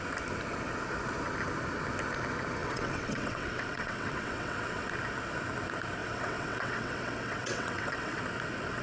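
Steady low hiss of an electric oven running, with scattered light clicks as its temperature dial is turned and its timer is set.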